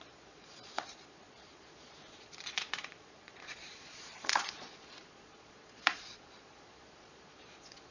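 Heavy glossy pages of a large hardcover photo book being turned by hand: soft paper rustling with a few crisp flips and snaps of paper, the loudest just past halfway.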